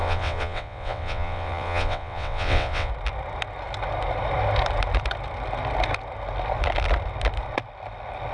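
Wind and road noise from a road bicycle riding fast over rough asphalt, heard through a handlebar-mounted camera: a steady low rumble with many sharp clicks and rattles.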